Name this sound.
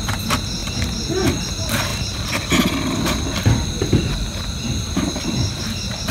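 cat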